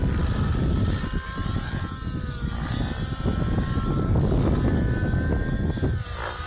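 Hirobo radio-controlled helicopter flying 3D aerobatics, its rotor and motor whine slowly rising and falling in pitch. A loud, irregular low rumble covers it until about five and a half seconds in, when it drops away abruptly.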